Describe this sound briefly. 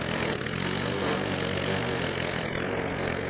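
Gasoline walk-behind push lawn mower running steadily as it cuts through tall, overgrown grass.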